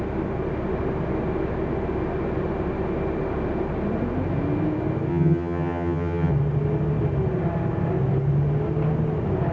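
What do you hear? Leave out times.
Inside the cabin of a Renault PR112 city bus on the move: engine and drivetrain running over steady road and tyre noise.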